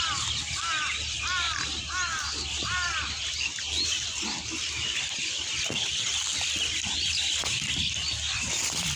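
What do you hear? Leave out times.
A herd of pigs grunting as they root and forage, over a steady background of high chirping.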